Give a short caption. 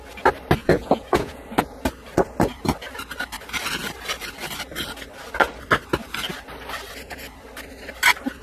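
Wet concrete mix being scraped and tamped down into a floor hole with a paving stone: irregular sharp knocks and gritty scrapes of stone on concrete.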